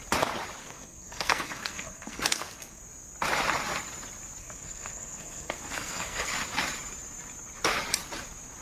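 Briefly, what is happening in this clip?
A steady high-pitched insect drone, with irregular rustles, scrapes and knocks from someone moving about and handling things.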